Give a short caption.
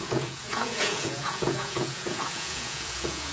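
Onion-tomato masala sizzling in a kadhai while a spatula stirs and scrapes it, with short clicks of the spatula against the pan.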